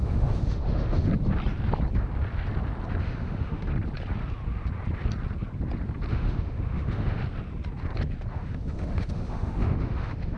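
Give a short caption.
Wind buffeting the camera's microphone in a steady low rumble, with irregular crunching footsteps in the snow.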